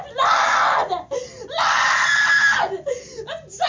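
A woman screaming: two long screams about half a second apart, the second longer, with shorter broken cries around them.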